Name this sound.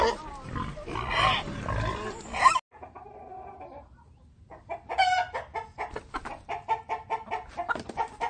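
pig, chicken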